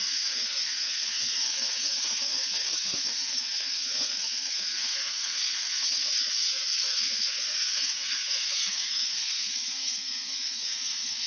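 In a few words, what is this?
sandblaster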